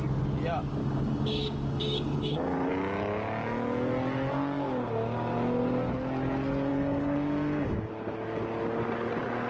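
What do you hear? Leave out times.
The 2007 Ford Mustang's 4.0-litre V6, fitted with shorty headers and a cold air intake, is accelerating hard from a roll, heard from inside the cabin.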